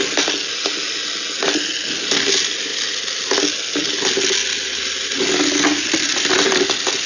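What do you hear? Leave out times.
Two HEXBUG BattleBots toy robots driving and shoving each other. Their small geared electric motors keep up a steady whir, with frequent sharp plastic clicks and clacks as the bots bump together and knock against the arena's wooden floor and walls.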